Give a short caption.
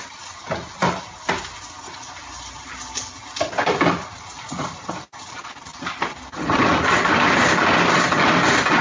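Onions frying faintly in a pan.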